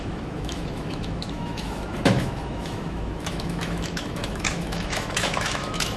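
Hard plastic parts of a DX Daivoyager combining-robot toy clicking and knocking as they are picked up and handled. There is one louder knock about one and a half seconds in, then a quick run of small clicks.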